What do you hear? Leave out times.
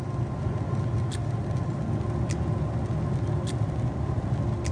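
Steady low roar of jet airliner cabin noise at cruise, the engines and rushing air heard from inside the cabin at a window seat.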